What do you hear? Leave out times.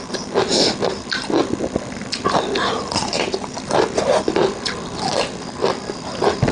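Close-up mukbang eating sounds: a woman chewing and biting food eaten by hand, with many short mouth clicks and crunches.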